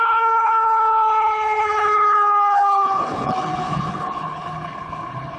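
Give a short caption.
FDNY emergency vehicle sirens. First comes the loudest part, a fire truck siren with several tones sliding slowly down in pitch.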